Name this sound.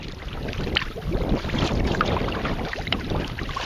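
kayak on water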